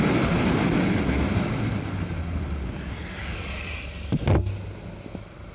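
Riding noise of a Daelim Daystar 125 cc motorcycle, engine and rushing air, dying away steadily as the bike slows. Two sharp knocks close together about four seconds in.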